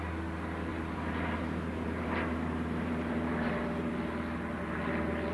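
A steady low engine drone with a hum underneath and soft swells of hiss rising and falling about once a second.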